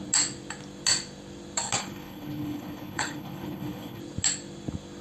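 Metal spoon clinking against the rim and sides of a small ceramic bowl while stirring a thick sour-cream and grated-cheese sauce, a sharp ringing clink about every second, irregular.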